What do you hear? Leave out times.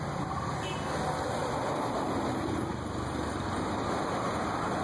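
V-twin engine of a Morgan three-wheeler running steadily close by, with a low rumble.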